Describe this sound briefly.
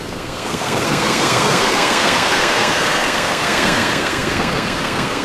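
Gentle sea waves washing onto the shore.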